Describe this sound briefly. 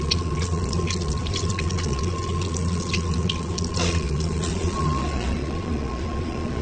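Automatic sensor faucet running into a sink basin.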